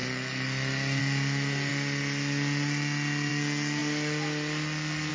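Portable fire pump engine running flat out, a steady high-revving drone that climbs a little about a second in, as it pushes water through the hoses to two nozzles.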